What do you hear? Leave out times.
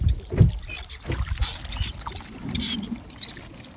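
A net full of small fish being handled aboard a small wooden boat: irregular rustling, splashing and scattered knocks against the hull, with no engine running.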